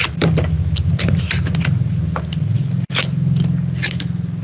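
Tarot cards being handled and laid out: a string of irregular light clicks and snaps over a steady low hum.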